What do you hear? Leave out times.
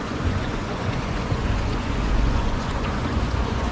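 A snowmelt-fed mountain stream rushing and splashing over mossy rocks in small cascades, a steady even rush.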